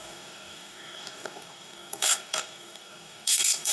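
Two metal spoons scraping and clinking against each other in a plastic tub of mashed berries as a sunken spoon is fished out. There are two short scrapes about two seconds in and a quick run of several near the end.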